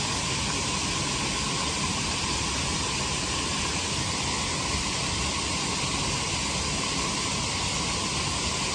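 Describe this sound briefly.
A steady, even hiss that holds the same level throughout, with no bird call or other distinct sound standing out.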